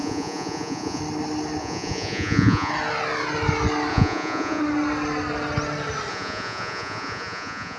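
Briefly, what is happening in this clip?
Electric motor and propeller of a wooden Lazy Bee RC plane in flight.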